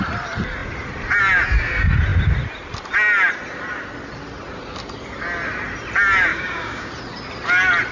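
A crow cawing, about five harsh calls a second or two apart, with a brief low rumble about one and a half seconds in.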